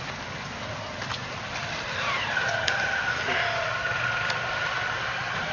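Low steady rumble of a distant engine. About two seconds in, a long pitched tone slides down and then holds steady for about three seconds.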